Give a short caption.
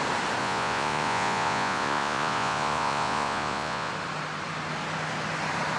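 Four-engine Airbus A380 jet airliner landing and touching down on the runway.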